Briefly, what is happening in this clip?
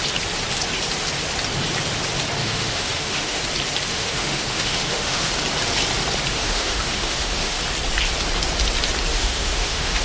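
Steady rain falling.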